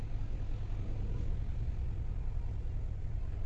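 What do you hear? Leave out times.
Wind buffeting the microphone on an open ship's deck at sea: a steady low rumble that flutters in loudness.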